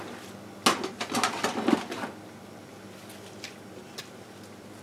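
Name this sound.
scrub brush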